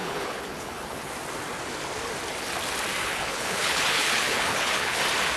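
Sea waves washing and breaking around a rock reef: a steady surf rush that swells louder about four seconds in as a wave surges over the rock.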